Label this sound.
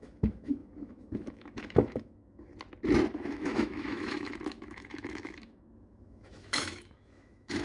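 dog kibble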